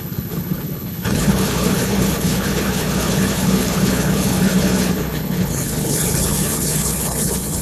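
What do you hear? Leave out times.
Wood-Mizer LT10 bandsaw mill running steadily, its engine and spinning band blade working as the saw head advances slowly along a maple log.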